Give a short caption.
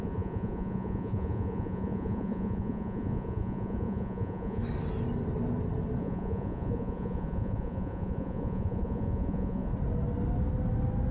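Boeing 737 MAX 9's CFM LEAP-1B jet engines heard from the cabin over the wing.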